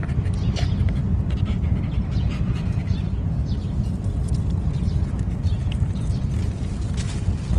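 Shiba Inu sniffing at weeds: short, scattered snuffs over a steady low rumble.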